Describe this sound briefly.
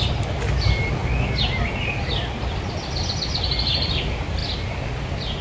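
Small birds chirping and singing over a low steady rumble.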